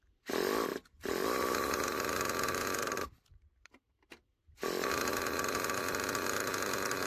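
Small nitro engine of an RC monster truck buzzing at a high, steady pitch as it is being started, in bursts that cut off abruptly: a short one about half a second in, a longer one of about two seconds, and another from about five seconds in.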